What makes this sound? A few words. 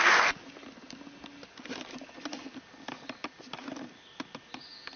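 applause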